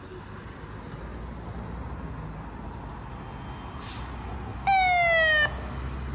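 Fire engine leaving its station: its engine rumble grows, a short hiss sounds about four seconds in, then the siren gives a brief falling chirp a second later and starts up again just at the end.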